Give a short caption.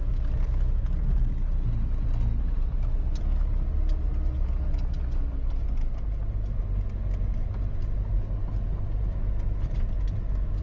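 A vehicle's engine and drivetrain running steadily, heard from inside the cab while driving over a rough dirt road, with scattered light knocks and rattles from the bumps.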